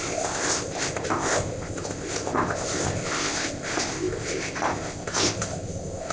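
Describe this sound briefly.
A dog sniffing and nosing through an empty cardboard egg carton on a laminate floor, with cardboard rustling and scattered sharp knocks.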